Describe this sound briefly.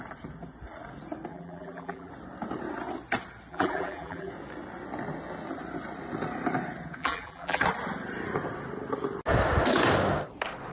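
Skateboard urethane wheels rolling over concrete, loud and close in the first part.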